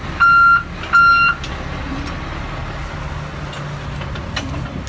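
Military truck's reversing alarm beeping, a little under a beep a second, stopping about one and a half seconds in. After that the truck's engine idles steadily. Near the end a single, lower-pitched tone begins.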